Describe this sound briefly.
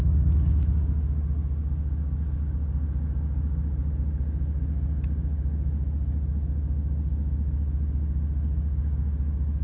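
Union Pacific diesel-electric freight locomotive rumbling as it pulls a freight train slowly past.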